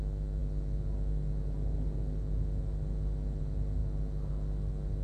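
Steady drone of distant jet engines from BAE Hawk jets on the ground, a constant hum of several tones over a low rumble.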